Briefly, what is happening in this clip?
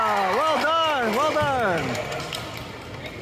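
A basketball being dribbled on a hardwood gym floor, bouncing repeatedly in an echoing hall.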